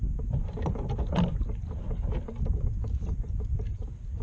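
Small waves slapping against the hull of an Ascend FS128T fishing kayak in a run of short, irregular knocks over low wind rumble on the microphone. A louder splash comes about one and a half seconds in.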